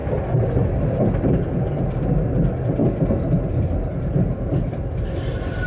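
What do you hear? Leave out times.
A tram running along the rails.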